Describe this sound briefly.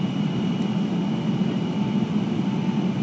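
Steady cabin noise of a Boeing 727 on approach: a dense, even roar of airflow and its three rear-mounted Pratt & Whitney JT8D turbofans, with a faint steady whine on top.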